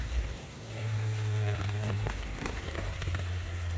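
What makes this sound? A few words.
rain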